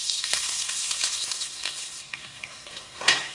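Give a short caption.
Corn tortilla frying in oil in a pan.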